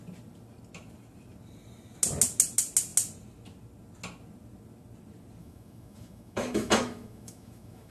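Kitchenware clinking as a ceramic plate and a cooking pot are handled: a quick run of about six sharp knocks about one and a half seconds in, a single knock a second later, and another short cluster near the end.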